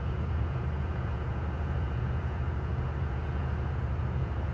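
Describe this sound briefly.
Steady low diesel engine drone of a ferry under way.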